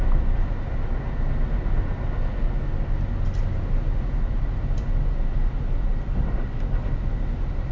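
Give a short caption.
Steady running noise of a diesel railcar heard from its cab, with scattered sharp clicks from the track.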